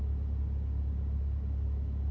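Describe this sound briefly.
Cessna 172 Skyhawk's piston engine and propeller running at low taxi power, a steady, even drone heard from inside the cabin.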